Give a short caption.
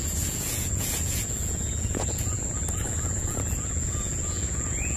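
An insect's steady high-pitched trill, with a low steady rumble beneath it and a few faint clicks.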